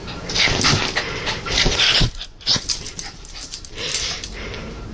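A papillon dog's excited breathy noises during play: several short, sharp puffs of breath in the first three seconds, then one more about four seconds in.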